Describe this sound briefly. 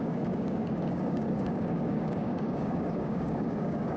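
Jet airliner's engines at takeoff thrust, heard from inside the cabin: a steady, loud rushing noise through the takeoff roll and liftoff, with no break or change in level.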